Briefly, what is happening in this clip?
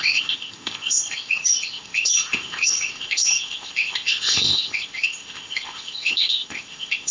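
A group of European goldfinches twittering and chattering: a dense, continuous run of quick chirps and trills, with short high thin notes mixed in.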